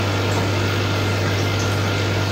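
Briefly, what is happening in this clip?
A steady low hum with a faint hiss behind it, unchanging throughout.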